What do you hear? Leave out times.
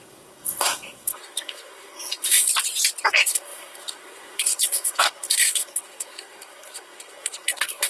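Aluminum foil tape being worked by hand: its foil crinkling and its paper backing rustling as strips are peeled off, laid and pressed onto cardboard. It comes as quiet, scattered crackles and a few sharp clicks.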